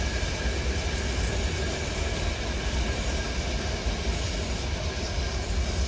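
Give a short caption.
Long freight train of open-top wagons rolling past.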